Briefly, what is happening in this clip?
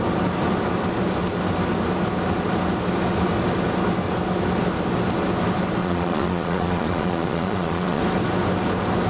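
Steady road and tyre noise with engine hum inside the cabin of a 2011 VW Tiguan cruising at highway speed, even in level throughout, with a few faint short clicks.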